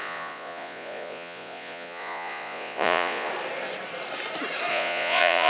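Arena room sound during a grappling exchange: faint distant voices and light thuds and slaps of bodies and feet on the mat. A sudden louder noise comes in about halfway through, and near the end a commentator's excited voice rises.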